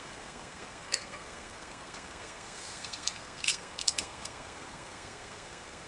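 Light metallic clicks of steel needle rollers and a screwdriver tip as the needles are set one by one into the A-arm's needle bearing race: a single click about half a second in, then a quick cluster of clicks near the middle.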